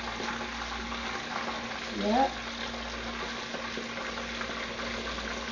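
Pieces of red snapper shallow-frying in hot oil in a wok, a steady sizzle.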